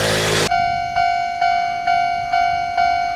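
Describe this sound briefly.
Enoshima Electric Railway train running with a dense wheel-and-rail rumble.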